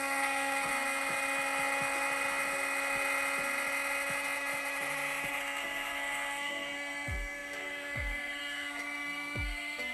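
Electric air pump for inflatables switching on and spinning up, then running with a steady whine and hiss as it blows air into an inflatable pool. A few dull low thumps come in near the end.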